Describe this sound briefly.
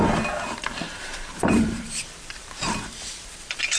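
Road wheel being seated on the hub studs and its lug nuts spun on by hand.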